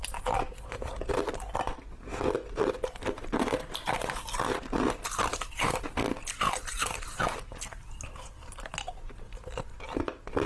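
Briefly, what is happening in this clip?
A person biting and chewing hard chunks of green ice.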